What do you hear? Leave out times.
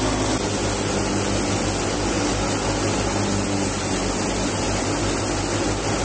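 Tractor diesel engine running steadily under load while belt-driving a wheat thresher.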